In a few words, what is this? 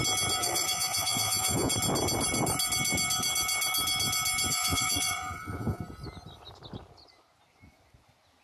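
crossing bell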